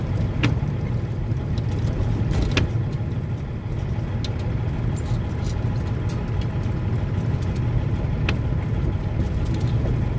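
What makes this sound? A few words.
truck engine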